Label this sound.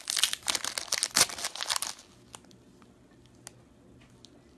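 card pack wrapper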